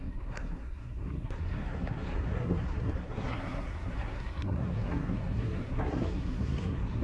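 Wind buffeting the microphone of a camera riding along on a mountain bike: a steady low rumble, with scattered clicks and knocks from the bike over rough ground.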